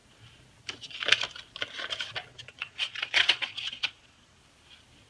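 Paper stickers being handled and pressed onto planner pages. A quick run of small crackles, taps and clicks lasts about three seconds.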